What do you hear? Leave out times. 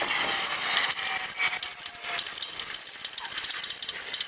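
Socket wrench working the bolts that hold the old engine on a snowblower.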